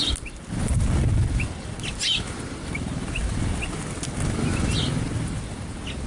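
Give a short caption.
Small songbirds chirping, many short high calls scattered throughout, with repeated low fluttering wingbeats of birds landing and taking off.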